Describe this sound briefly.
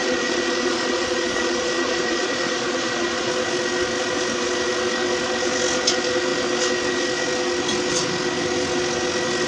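Pillar drill press motor running steadily while its bit cuts into a steel flat bar.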